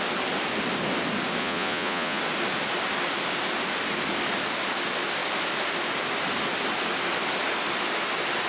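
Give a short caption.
Heavy rain falling steadily in a thunderstorm.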